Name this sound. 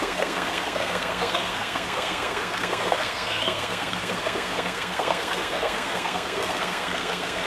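noise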